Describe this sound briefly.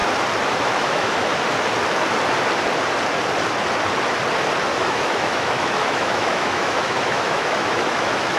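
Rushing water of a small rocky moorland stream tumbling over stones in little cascades, a steady close hiss.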